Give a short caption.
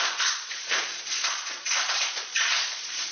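Bubble wrap crinkling and rustling as a package is unwrapped by hand, with irregular crackles and rips.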